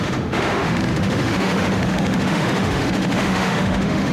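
Aircraft engines running loudly and steadily on an old film soundtrack, a dense roar with a steady low hum from about a second in.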